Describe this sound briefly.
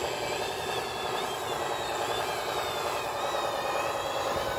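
Truck engine sound for a radio-controlled miniature Canter truck pulling away.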